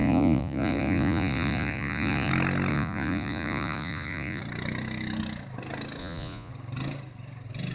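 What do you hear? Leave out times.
Honda FourTrax 420 ATV's single-cylinder engine revving up and down as it drives through a shallow river.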